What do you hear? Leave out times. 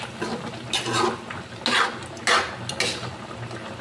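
Pork and chicken adobo boiling steadily in a metal wok, with a metal ladle clinking and scraping against the pan as it stirs. The knocks come now and then.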